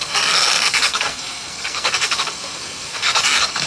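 A marker tip rubbing over the taut latex of a balloon as a face is drawn on it, in three short spells of scratchy strokes.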